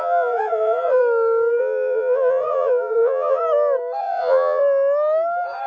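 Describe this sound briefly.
Two wolves howling together, their long howls overlapping at different pitches, gliding up and down and holding steady notes.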